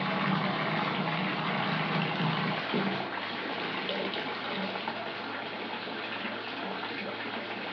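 Water running from a tap into a bathtub, a steady rushing splash. A low hum under it stops about three seconds in, and the water then runs on a little quieter.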